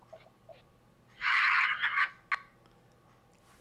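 A person's short breathy exhale, like a voiceless laugh in a few quick pulses, about one and a half seconds in, followed by a single sharp click.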